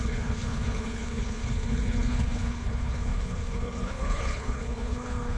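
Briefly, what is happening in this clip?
Skydio 2 quadcopter drone's propellers humming steadily while it hovers.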